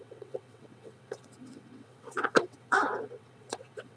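Small cardboard box handled and turned over in the hands: light taps and scrapes of fingers on the card, with a louder cluster of taps and a short rustling scrape about two and a half seconds in.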